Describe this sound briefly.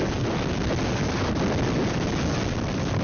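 Hurricane-force bora wind blasting the microphone: a loud, steady rushing roar with no letup.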